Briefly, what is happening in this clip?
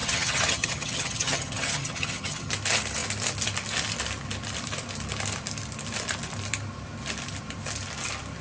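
Thin plastic shopping bag and snack packets rustling and crinkling as they are handled, in dense stretches with a quieter gap.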